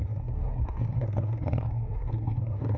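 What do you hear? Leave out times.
Steady low rumble of wind and road vibration picked up by a handlebar-mounted GoPro Hero 4 on a moving bicycle, with frequent short knocks and rattles from bumps in the road.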